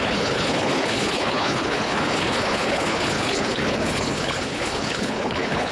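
Small waves washing and splashing against granite boulders at the water's edge, a steady wash of water.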